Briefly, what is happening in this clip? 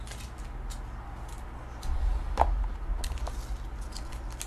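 Scattered light clicks and taps of trading cards and small items being handled on a tabletop, over a steady low hum.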